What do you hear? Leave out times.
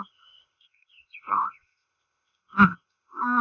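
Black-and-white ruffed lemurs calling: a run of loud, drawn-out wailing calls that bend up and down in pitch.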